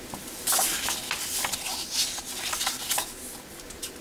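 Sheets of Kaisercraft patterned scrapbook paper being lifted and turned over by hand, rustling and sliding against each other, with several sharp paper snaps and taps.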